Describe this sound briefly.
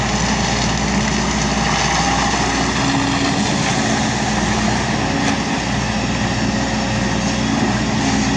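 Volvo crawler excavator's diesel engine running steadily while the machine digs and swings its arm.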